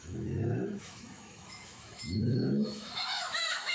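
A cow lowing, two short, low calls about two seconds apart.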